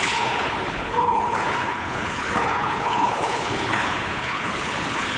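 Ice hockey play around the goal in an echoing rink: sharp knocks of sticks and puck a few times, over players' shouts and calls.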